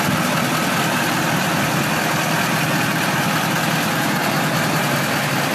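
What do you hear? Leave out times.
Tow truck engine idling steadily.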